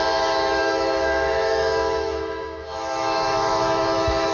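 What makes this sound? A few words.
goal horn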